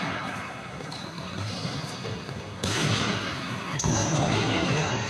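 Futsal ball being kicked and struck on a sports hall floor: two sharp thuds about halfway through and again a second later, echoing in the hall, with short high-pitched shoe squeaks on the court in between.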